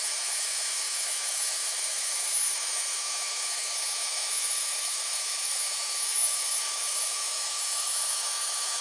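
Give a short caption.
Bestway Lay-Z-Spa pump unit's air blower running steadily, pushing air through a hose to inflate the spa's walls.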